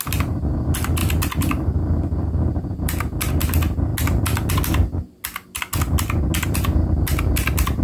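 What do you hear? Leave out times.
Round, typewriter-style keys of a pink calculator being pressed in quick runs of clicks, broken by a few short pauses.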